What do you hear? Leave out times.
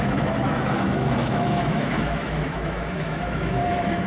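Model train running on a home layout: a steady hum with a faint whine from the small electric motor and the wheels on the rails.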